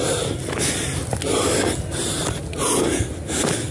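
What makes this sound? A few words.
breathing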